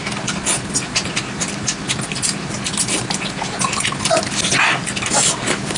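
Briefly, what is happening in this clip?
People eating: irregular chewing and wet mouth smacks with small clicks, over a faint steady hum.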